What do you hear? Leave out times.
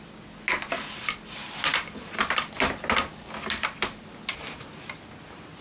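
Rigid heddle loom worked by hand: five bursts of clicking, knocking and rubbing from its wooden frame and heddle, separated by short quiet spells.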